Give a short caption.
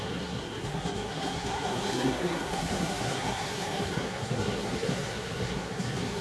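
JR East E231-500 series electric train accelerating away from a station stop: the whine of its VVVF inverter-driven traction motors rises steadily in pitch as the train gathers speed. Underneath, the rumble of the wheels on the rails grows louder.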